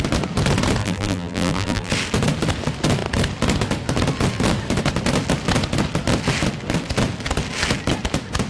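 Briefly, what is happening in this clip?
A rapid barrage of firework shells bursting overhead, with ground fountains firing beneath them.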